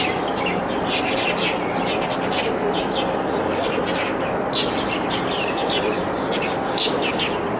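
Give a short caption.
Small birds chirping repeatedly in short calls.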